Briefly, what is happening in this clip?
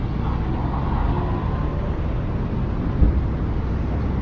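City street traffic: a steady low rumble of passing cars and buses.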